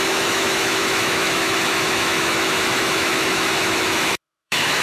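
The T-6 Harvard's Pratt & Whitney R-1340 Wasp radial engine and propeller, with airflow, heard from inside the cockpit as a loud steady drone with a steady hum, under power in a dive as the speed builds. The sound cuts out abruptly about four and a half seconds in, returns for a moment, then cuts out again.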